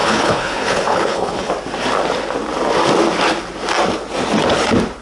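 Rubbing and scraping of a handled product box or packaging, with several sharp knocks and clicks spread through.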